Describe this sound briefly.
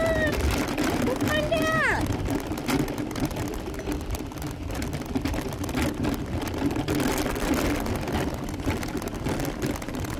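Wheels rolling over a gravel road.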